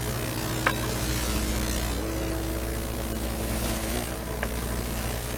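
Steady hum and hiss of a worn home-video tape, with a faint mechanical whir whose pitch shifts a couple of times. Two sharp clicks, about half a second in and again about two-thirds of the way through, where the recording breaks off.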